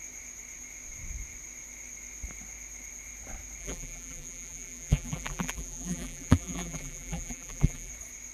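Scattered sharp clicks and short knocks, typical of computer mouse clicks at a desk, the loudest two in the second half. Under them runs a steady high-pitched whine.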